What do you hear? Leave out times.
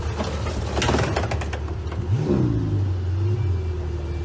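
A vehicle engine idling with a steady low hum, under repeated clicks, knocks and rattles of broken plastic as a crash-damaged car's front bumper is tugged and worked loose.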